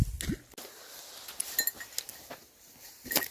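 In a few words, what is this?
handling noise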